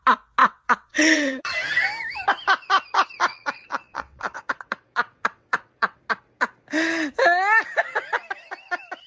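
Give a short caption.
A woman's crazy, exaggerated cackling laughter.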